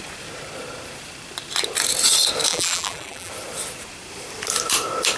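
Browning 1911-22 Compact pistol being handled: metal clicks and sliding as the slide is worked by hand, in two short clusters, about one and a half seconds in and again about four and a half seconds in.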